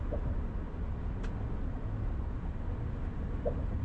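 Steady low rumble of a car driving at freeway speed, heard from inside the cabin: tyre and road noise with the engine underneath.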